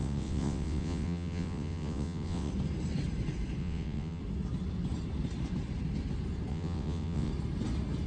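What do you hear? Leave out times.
Freight train wagons rolling past at steady speed, a continuous rumble with the wheels clacking over rail joints.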